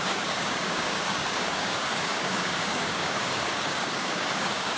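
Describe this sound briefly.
Small rocky mountain stream rushing and splashing over stones and little cascades, a steady hiss of running water.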